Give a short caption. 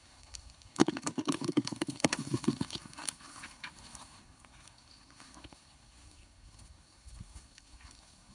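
Freshly caught catfish thrashing in a plastic bucket with a little water.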